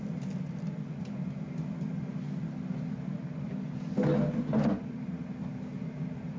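Steady low hum of an air fryer's fan running, with a short clatter ending in a sharp click about four seconds in.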